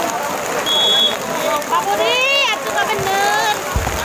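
Spectators around a volleyball court shouting and calling out, several voices overlapping in rising and falling yells. A short, steady, high whistle blast sounds about a second in.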